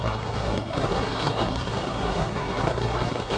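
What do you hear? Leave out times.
TVS Jupiter scooter's single-cylinder four-stroke engine running while riding in traffic, heavily overlaid by wind rushing over the helmet-mounted camera's microphone.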